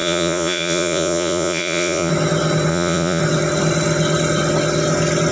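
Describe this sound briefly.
Hitachi Zaxis 210-5G excavator's diesel engine running steadily.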